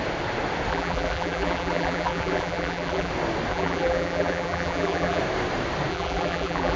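Steady rushing of a tall waterfall, an even, unbroken noise of falling water.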